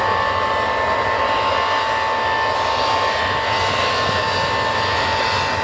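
Tupolev Tu-154M's three Soloviev D-30KU-154 turbofan engines running as the airliner taxis past: a steady high whine over a rushing noise.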